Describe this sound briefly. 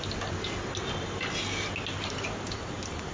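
Cauliflower pieces and curry leaves deep-frying in hot oil with a steady sizzle, broken by repeated metallic clinks and scrapes of a steel slotted skimmer against the pan and a wire mesh strainer as the fried pieces are lifted out.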